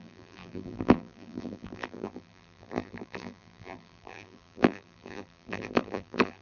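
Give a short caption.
A screwdriver turning out screws seated in the rubber feet of a reverb unit's back plate: scattered small clicks and scrapes at an irregular pace, a few of them sharper.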